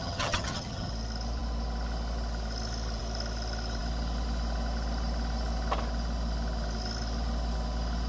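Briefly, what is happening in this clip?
Branson compact tractor's diesel engine running steadily while the BH100 backhoe arm is worked on the hydraulics.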